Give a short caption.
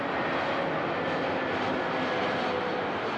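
Airbus A320 jet landing.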